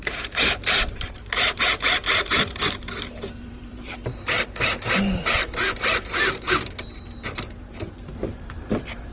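Cordless drill driving screws through the battery's metal mounting tabs into an oak board, the motor running in short bursts and then in a longer run near the end.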